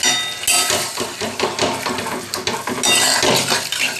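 Metal spatula clinking and scraping against a metal kadai as egg curry is stirred, with a couple of ringing clinks near the start and the watered gravy sizzling underneath.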